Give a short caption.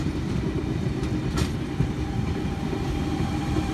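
Eight-car V set double-deck electric intercity train pulling out and accelerating away.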